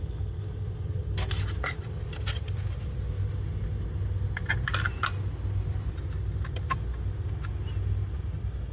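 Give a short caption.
Scattered small clicks and taps of 3D-printed plastic parts being handled and pressed together.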